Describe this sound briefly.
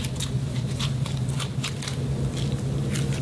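Soft, sticky slime being kneaded, folded and stretched by hand: an irregular run of small wet clicks and pops, over a low steady hum.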